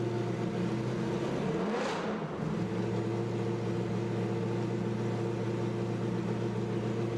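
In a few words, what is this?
race car engine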